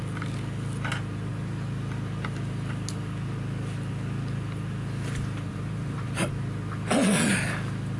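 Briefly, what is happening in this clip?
Ratchet tie-down strap being worked.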